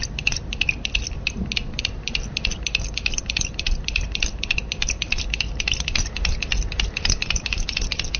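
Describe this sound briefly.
Small cosmetic packaging handled right at the microphone.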